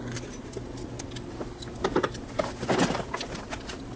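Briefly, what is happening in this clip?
Small screws clinking in a metal parts dish and a cordless drill-driver running in short bursts as screws are driven into the carpet cleaner's plastic housing.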